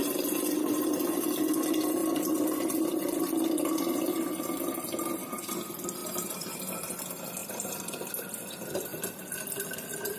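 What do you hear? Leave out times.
Water pouring from a copper jug into a narrow-necked copper bottle.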